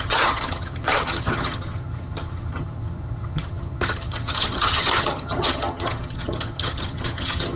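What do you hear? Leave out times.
Trading-card pack wrappers crinkling and tearing as football card packs are ripped open and the cards handled, in irregular bursts of crackle.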